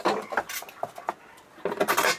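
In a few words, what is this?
construction handling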